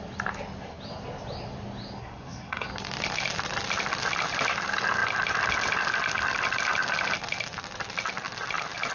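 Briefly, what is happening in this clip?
Dozens of glass marbles running down a wooden zigzag marble slope in a dense, continuous clicking clatter, knocking against each other and the wood and spilling onto a tile floor. A few single clicks come first.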